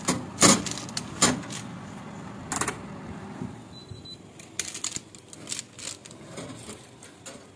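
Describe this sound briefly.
Metal baking tin clinking and scraping against an oven's wire rack as it is taken out of the oven.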